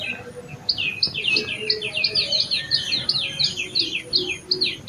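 A bird singing faintly: a rapid run of short, falling chirps, several a second, starting about a second in.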